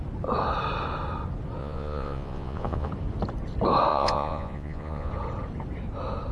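A man's breathy gasps and grunts of effort, three of them, the loudest about three and a half seconds in, as he lifts a heavy bass, with a few light clicks in between.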